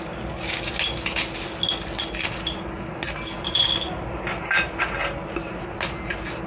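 Marie biscuits snapped into small pieces by hand: a quiet, irregular series of crisp snaps, with light clinks as the pieces drop into a glass bowl.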